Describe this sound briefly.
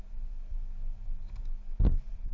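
Slotting attachment on a milling machine running: a steady machine hum over a low rumble.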